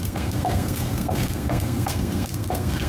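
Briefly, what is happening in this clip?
Mustard seeds and dals frying in hot oil in a ceramic-coated frying pan, with a sizzle and many sharp, irregular pops as the seeds splutter, while a wooden spoon stirs them around the pan.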